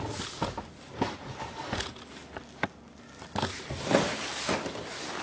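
Large cardboard box being handled and pulled open: irregular rustles and scrapes of the cardboard flaps, with scattered sharp clicks and knocks.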